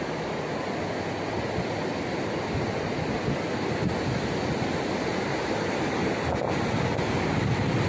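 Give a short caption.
Ocean surf breaking and washing up the shore, a steady rushing, with wind buffeting the microphone.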